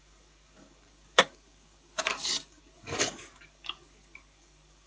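Handling noises on a repair bench: one sharp click, then two short scraping bursts and a lighter click, over a faint steady hum.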